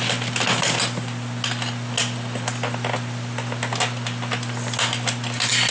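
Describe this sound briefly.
Irregular clicks and small metallic taps of a screwdriver and fork terminals being worked against the screws of a stove's terminal block, over a steady low hum.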